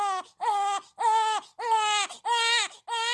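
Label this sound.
baby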